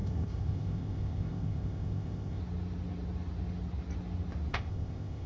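Steady low hum and rumble of room noise, with a faint click about four seconds in.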